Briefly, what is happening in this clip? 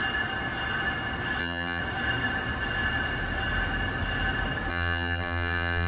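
Amtrak passenger train of stainless-steel Amfleet coaches rolling past, with a low rumble from the wheels building as it goes.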